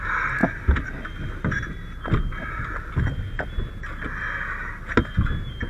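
Scattered knocks and clunks of gear being handled, under a hiss that swells and fades every second or two.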